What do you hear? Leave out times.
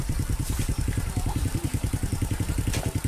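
Small engine running steadily at idle, a fast even putter, with a few short sharp clicks over it.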